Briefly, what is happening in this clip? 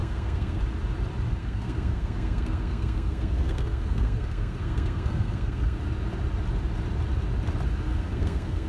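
Steady low rumble of a vehicle driving on a rough dirt road, heard from inside the cab.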